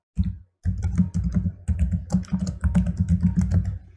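Computer keyboard typing: a few keystrokes, a short pause, then a quick, even run of keystrokes as a password is entered.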